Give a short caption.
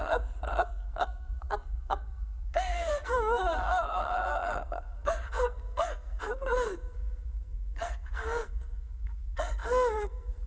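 A woman weeping aloud: wailing cries broken up by gasping sobs.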